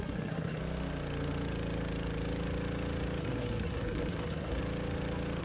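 Small gasoline engine of a portable dewatering pump running, pumping the water out of a swamped boat. It shifts speed about a second in and then runs steadily.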